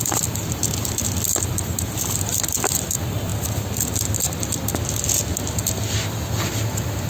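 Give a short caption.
Cast net being handled on dry ground: irregular light clicks, taps and rustles of the mesh and its weighted edge as fish are picked out.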